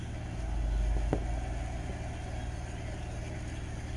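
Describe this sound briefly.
Heavy diesel paving equipment idling steadily.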